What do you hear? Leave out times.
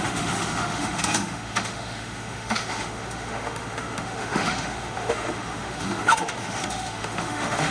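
Kubota U-30-5 mini excavator's diesel engine running as the boom and bucket are worked and the machine tracks forward, with frequent sharp clanks and knocks from the machine.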